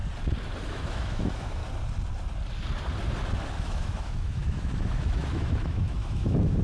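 Steady low rumbling noise, like wind or handling on the microphone, with a few soft rustles of cloth being handled; the rumble grows louder near the end.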